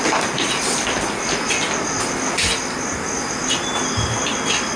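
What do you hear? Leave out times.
Steady high-pitched chirring, typical of insects such as crickets, with a few light clicks.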